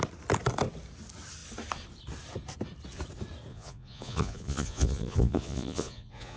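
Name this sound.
cardboard box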